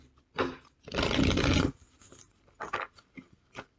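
A deck of tarot cards riffle-shuffled on a wooden table: a brief riffle, then a longer, louder riffle of just under a second as the two halves fall together, followed by a few soft taps and rustles as the deck is squared up.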